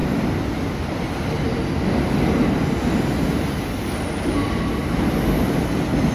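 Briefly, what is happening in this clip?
Kintetsu 23000 series Ise-Shima Liner limited express train running slowly into an underground platform, its wheels and motors rumbling with echo.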